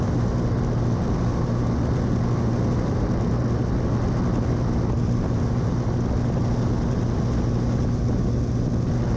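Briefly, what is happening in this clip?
Motorcycle engine running at a steady cruising speed, holding one even pitch with no revving or gear changes, over steady wind and road rush.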